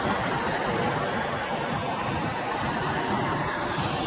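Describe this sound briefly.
Handheld gas torch hissing steadily as its flame chars the surface of the wood.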